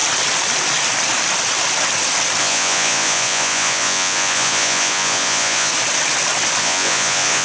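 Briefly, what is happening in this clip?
Shallow rocky stream running over small cascades, a steady rush of water.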